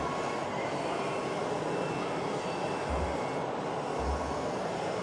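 Steady din of a busy indoor exhibition hall, with RC model machines at work and faint thin whining tones over it. A couple of low dull bumps come a little past halfway.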